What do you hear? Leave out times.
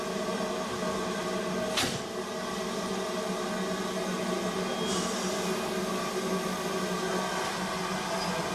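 Railway turntable turning with a steam locomotive aboard: a steady mechanical running sound with several held whining tones.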